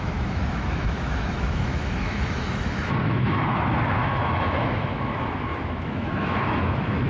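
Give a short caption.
Jet airliner engines running as the plane taxis, with road traffic passing close in front.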